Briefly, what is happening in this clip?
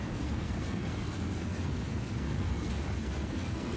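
Freight train of tank cars rolling steadily past.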